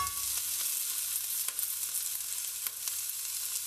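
Chopped root vegetables and onion sizzling as they fry in a hot pot, stirred with a silicone spatula, with a few light clicks from the stirring.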